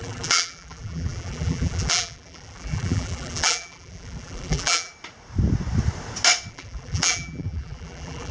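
Six sharp blows from a mallet on a length of pipe set over a motorcycle steering stem, driving a tapered roller bearing onto the stem. The blows come about one to one and a half seconds apart, and after several of them the pipe rings briefly.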